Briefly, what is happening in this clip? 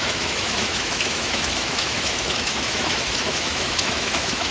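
Steady rain falling: an even hiss with the close patter of individual drops, unchanging throughout.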